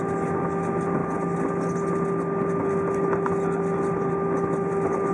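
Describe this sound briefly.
Steady cabin noise of an Airbus A320 rolling out on the runway after landing, ground spoilers raised: a constant engine hum with a few steady tones over a low rumble, heard from inside the cabin.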